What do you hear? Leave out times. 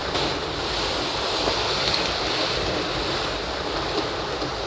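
Steady outdoor background hiss, even and unbroken.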